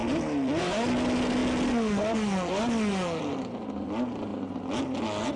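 Drag-racing Volkswagen Beetle's engine revving on the start line. It is blipped up and down again and again, held at a steady pitch for about a second near the start.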